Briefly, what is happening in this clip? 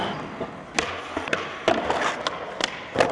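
Skateboard wheels rolling on smooth concrete.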